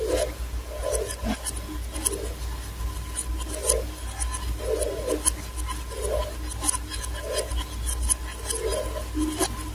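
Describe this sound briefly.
Electric fan running very quietly.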